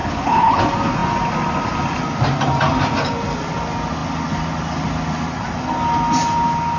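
Komatsu tracked excavator working: its diesel engine and hydraulics running steadily as the boom and bucket move, with a thin high whine that grows strongest near the end. A few metallic clanks come about a second in and again around three seconds in.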